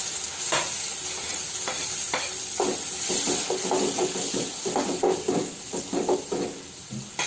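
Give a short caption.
Chopped onions and tomatoes sizzling as they hit hot oil tempered with cumin and mustard seeds in a steel pan.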